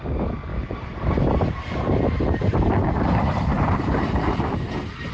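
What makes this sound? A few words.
jet airliner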